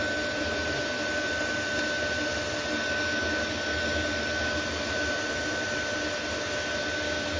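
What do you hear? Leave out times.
Anycubic Kobra 3 3D printer running in silent mode while laying down the first layer: a steady whir of its fans and stepper motors with a constant high tone.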